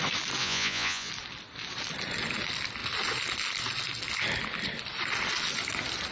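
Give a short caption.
Thin clear plastic bag crinkling and crackling as fingers work a coin out of it. The crinkling comes in uneven bursts of small clicks.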